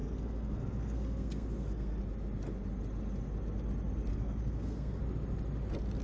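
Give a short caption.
Car driving along a road, heard from inside the cabin: a steady low rumble of engine and tyres, with a few faint clicks and ticks.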